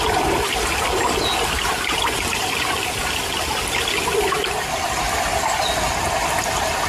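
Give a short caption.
Shallow forest stream trickling steadily over stones and gravel.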